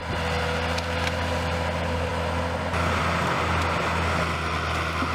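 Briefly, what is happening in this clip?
Timberjack 1070 forestry harvester running with a steady diesel drone and a constant whine. Its harvester head cracks and snaps through thin trees.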